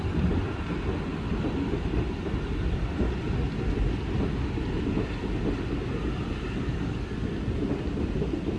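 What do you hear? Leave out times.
Green heritage-railway passenger coaches rolling past close by: a steady low rumble of wheels on the track.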